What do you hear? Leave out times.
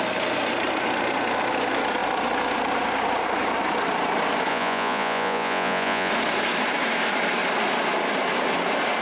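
Airbus Helicopters EC155 B1, a twin-turbine helicopter with a Fenestron tail rotor, coming in to land and hovering onto the pad: a steady turbine whine with a high whistle over the rotor noise.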